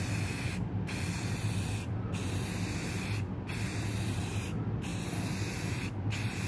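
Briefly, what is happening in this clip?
Rust-Oleum gloss clear aerosol can spraying in passes.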